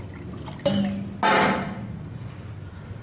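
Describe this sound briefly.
Water poured into a blender jar, with several sharp clinks and knocks of the jar.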